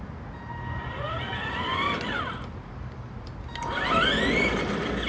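Electric motor of an RC monster truck whining as the car speeds up and slows, its pitch rising and then falling twice: once about half a second in, and again, louder, from about three and a half seconds in as it passes close.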